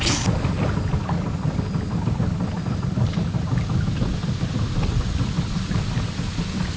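Steady low rumble of a boat under way on the river, wind buffeting the microphone over the running motor, with one short sharp noise a moment in.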